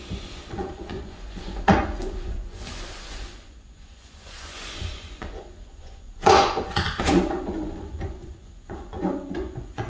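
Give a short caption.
Hands working plastic plumbing parts.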